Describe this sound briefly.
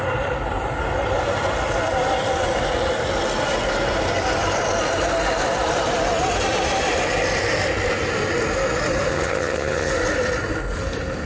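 Electric drive motors and gearboxes of 1/10-scale RC crawler trucks whining as they crawl through grass, the pitch wavering up and down with the throttle.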